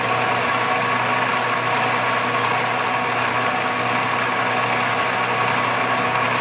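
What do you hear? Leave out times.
Metal lathe running steadily under power, its motor and gear train giving a constant hum with a steady whine, while it takes a light finishing skim cut on a brass bar with a high-speed-steel tool.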